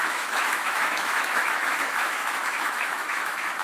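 Audience applauding steadily at the end of a talk, a dense wash of clapping in a large room.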